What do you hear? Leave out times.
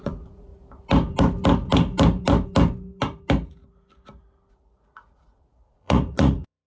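Hammer striking a steel punch to tap a drilled-out piece out of a Boss Smarthitch 2 plow hitch part. One blow.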